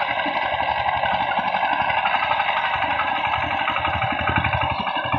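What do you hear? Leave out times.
Engines of two walking tractors (power tillers) running steadily as they work a flooded paddy field, with a rapid, even pulsing beat.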